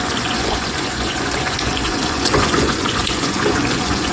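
A pot of milkfish simmering in a little sinigang sauce on a gas burner: a faint, steady sizzle with a few scattered pops.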